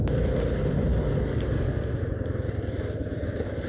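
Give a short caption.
Honda Activa 3G scooter's small single-cylinder engine running steadily at a crawl, the scooter rolling slowly over loose stones on a rough gravel road, heard as a continuous low rumble.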